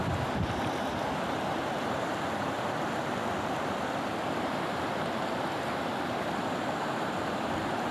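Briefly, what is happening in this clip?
Fast mountain river rushing over rocks in rapids, a steady loud wash of water, with a few low thumps on the microphone.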